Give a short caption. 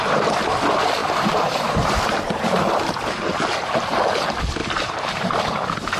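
Small waves lapping and sloshing against seaweed-covered rocks and sand at the water's edge, in irregular splashy surges.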